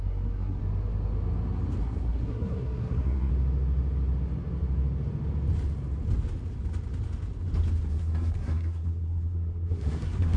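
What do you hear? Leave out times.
Scania diesel engine of an Alexander Dennis Enviro400 double-decker bus, heard from inside the moving bus: a steady low rumble with occasional knocks and rattles.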